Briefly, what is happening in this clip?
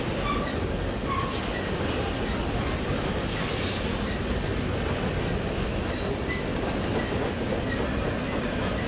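Covered grain hopper cars of a long freight train rolling past close by: a steady, loud rumble of steel wheels on rail with clickety-clack over the rail joints.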